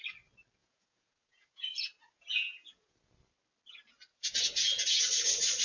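Budgerigars giving a few short chirps. About four and a half seconds in, a loud scratchy rustle takes over for about a second and a half.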